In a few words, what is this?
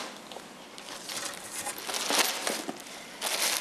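cellophane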